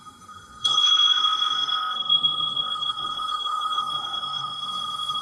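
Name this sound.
bell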